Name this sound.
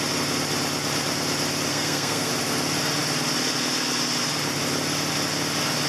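motorcycle engine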